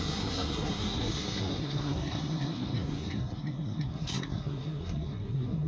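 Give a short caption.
A car driving.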